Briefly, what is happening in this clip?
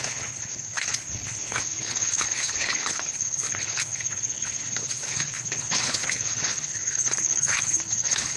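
Footsteps of a person walking along a dirt path through low leafy undergrowth, with irregular crunches and rustles of plants.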